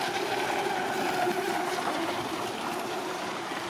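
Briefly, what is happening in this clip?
Several radio-controlled racing catamaran boats running at speed across water, their motors' pitch rising and falling as they pass, over a hiss of spray.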